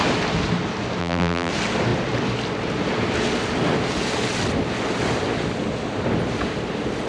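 Wind buffeting the microphone over choppy lake water splashing, in irregular gusts, with a faint steady hum underneath.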